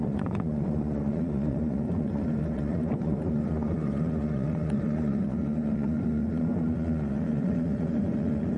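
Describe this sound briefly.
A vehicle engine running steadily: a constant drone whose pitch drifts slightly.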